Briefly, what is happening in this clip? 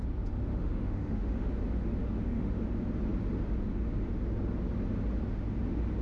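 Steady low rumble of a car driving on a highway, with engine and tyre-on-road noise and no distinct events.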